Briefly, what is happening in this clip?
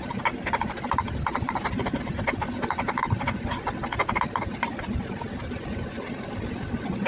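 Knife chopping on a cutting board.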